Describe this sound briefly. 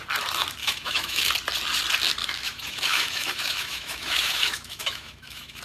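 Fresh collard green leaves being handled and torn by hand, in irregular bursts of rustling, crinkling and crisp tearing.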